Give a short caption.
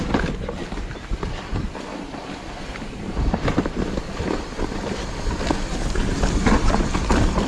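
Mountain bike riding down a dirt trail: wind noise on the microphone over the tyres rolling on dirt, with the bike rattling and clattering over bumps.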